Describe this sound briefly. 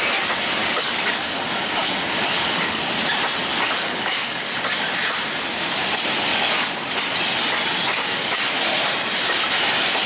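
Freight train wagons rolling past close by: steady rumble and clatter of wheels over the rails.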